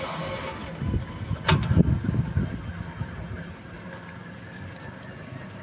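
Low wind rumble on the microphone with rolling bicycle and road noise, with a burst of thumps and a sharp knock a little under two seconds in.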